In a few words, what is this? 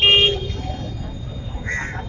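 vehicle horn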